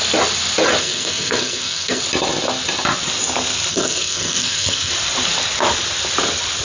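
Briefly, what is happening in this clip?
Sliced bitter gourd with tomato and onion sizzling steadily in oil in a frying pan while being stirred, the white spoon scraping and knocking against the pan at irregular moments.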